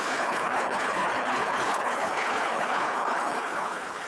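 Small wave washing up onto a sandy shore: a hiss of moving water that swells over the first second or so and then slowly fades.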